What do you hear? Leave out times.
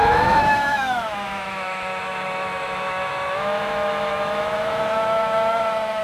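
Brushless motors of an FPV quadcopter whining.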